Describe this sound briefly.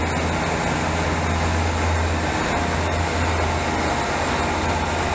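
Large three-axis CNC machining center milling a steel mold: a steady machine hum with a thin whine and the hiss of cutting.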